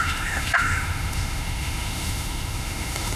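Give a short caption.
Wild turkeys calling close by.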